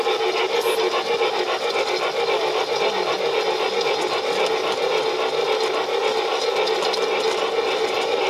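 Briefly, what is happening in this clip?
Model train running along its track, heard up close from a camera riding on the train: a steady mechanical whirr from its motor and wheels.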